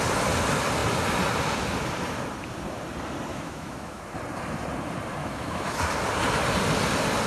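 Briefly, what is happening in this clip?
Ocean surf breaking and washing up a sandy beach, rising and falling in slow surges as each wave comes in.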